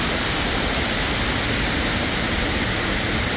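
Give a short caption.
Steady rushing noise with no distinct tones.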